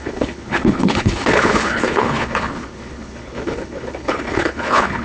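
Scissors snipping the overhanging edges off a sheet of glued book-page paper, with the paper rustling: short, irregular snips in two clusters.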